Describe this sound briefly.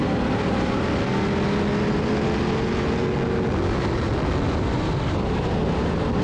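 Onboard sound of a 602 Sportsman dirt modified's GM 602 crate V8 at racing speed, loud and steady, its pitch climbing slowly along the straights and dropping sharply a few times as the driver lifts for the turns, over tyre and wind noise.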